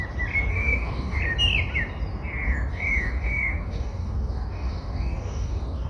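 Birds calling: a quick run of short, high chirping notes through the first four seconds, then fainter scattered calls, over a low steady outdoor rumble.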